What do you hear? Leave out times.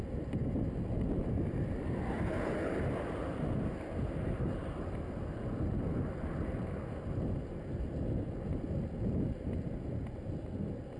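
Wind buffeting a handlebar-mounted camera microphone on a moving road bike, a loud steady rumble.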